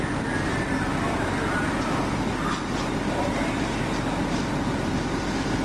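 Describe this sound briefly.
Heavy truck engines running steadily, with indistinct voices over them.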